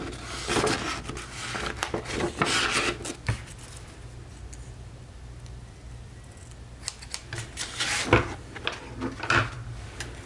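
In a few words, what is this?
scissors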